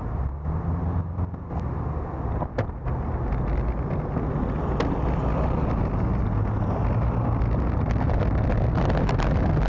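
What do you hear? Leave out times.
Car engines running in slow street traffic, a steady low hum, with scattered sharp clicks and knocks.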